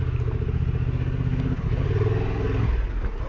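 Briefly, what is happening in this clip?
Honda Transalp 750's parallel-twin engine running under way at low speed.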